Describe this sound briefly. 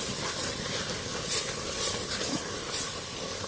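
Chicken curry boiling in a clay pot over a wood fire.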